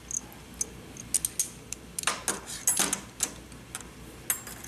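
Light, irregular metallic clicks and clinks of steel tool parts handled and threaded together: a blind-bearing puller's expandable collet being screwed onto a slide hammer by hand.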